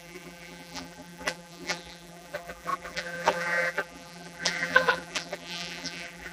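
Desi country chickens clucking faintly in a coop, a few short calls starting about halfway through and again near the end, with some light clicks earlier on.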